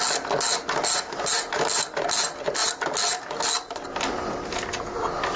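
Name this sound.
ratchet wrench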